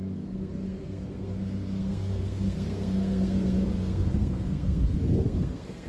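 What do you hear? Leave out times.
1956 Jaguar D-Type's twin-cam straight-six engine accelerating hard past, its pitch climbing.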